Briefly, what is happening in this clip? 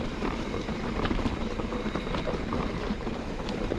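A YT Capra mountain bike riding down a rocky, gravelly single track: a steady rush of tyre and trail noise, with frequent sharp knocks and rattles from the bike as it hits rocks.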